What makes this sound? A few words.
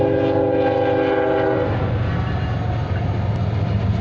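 freight train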